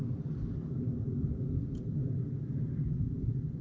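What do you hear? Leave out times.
Wind buffeting the microphone as a steady low rumble.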